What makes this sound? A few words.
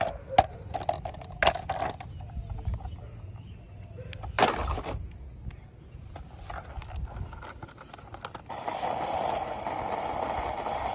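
toy car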